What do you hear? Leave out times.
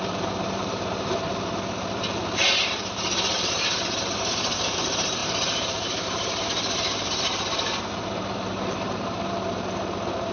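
Homemade engine-driven circular log saw (srekel) running steadily, its blade ripping lengthwise through a mahogany log with a harsh rasping hiss.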